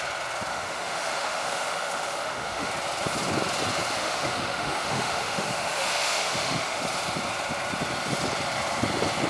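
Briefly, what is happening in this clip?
Claas Lexion 7500 combine harvester and a John Deere tractor running steadily while harvesting barley: a dense, continuous machinery drone.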